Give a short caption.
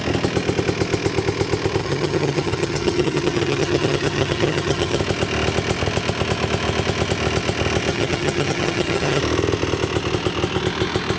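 Honda TRX250R's two-stroke single-cylinder engine idling steadily, with rapid even firing pulses, during its first heat cycle of break-in.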